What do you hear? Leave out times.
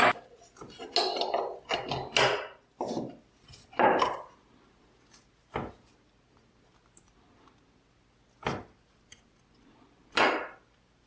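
Small metal parts of an antique aluminium syringe clinking and knocking as they are taken apart by hand and set down on a wooden workbench: many short, separate clinks and taps with silent gaps between.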